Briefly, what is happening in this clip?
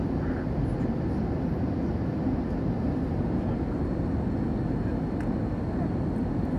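Steady roar of jet engines and rushing air inside an airliner cabin, descending on approach to landing.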